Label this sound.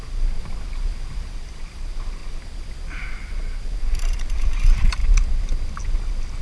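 water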